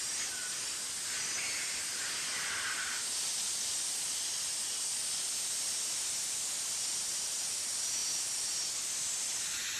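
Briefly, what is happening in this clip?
Dry ice blaster firing pellets on compressed air against the bare alloy castings of a Lamborghini Countach V12 engine.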